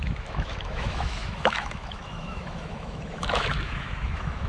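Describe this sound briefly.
Wind buffeting the microphone over choppy sea water lapping against a kayak.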